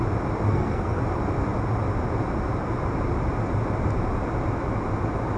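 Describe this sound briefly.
Steady road and engine noise of a car driving at highway speed, heard from inside the cabin.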